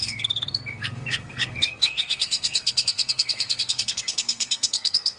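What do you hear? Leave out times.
Songbird tutor recording of harsh, rough calls: fast rattling trills and chattering runs of high-pitched notes.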